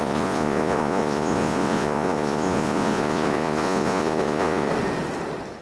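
Outdoor street ambience: a steady wash of distant city traffic noise that fades out just before the end.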